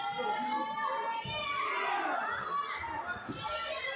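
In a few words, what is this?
children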